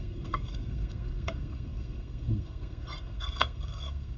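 Puppy eating vegetables off a plate: scattered sharp clicks and crunches of chewing and mouth noises, the loudest about three seconds in.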